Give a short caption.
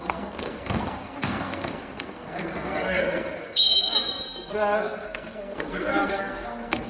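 Basketball game in a large sports hall: the ball bouncing on the court floor and players' voices.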